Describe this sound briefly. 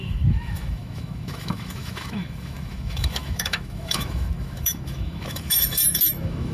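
Metal hand tools clicking and clinking.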